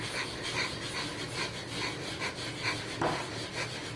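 Kapalbhati (fire breath): rapid, rhythmic forceful exhales through the nose, about three a second, each a short sharp puff of air.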